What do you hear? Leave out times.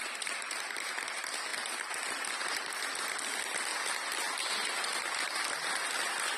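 Audience applauding steadily, a dense continuous patter of many hands clapping.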